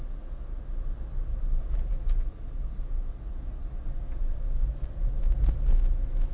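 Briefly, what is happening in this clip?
Car cabin noise while driving: a steady low rumble of engine and road heard from inside the car.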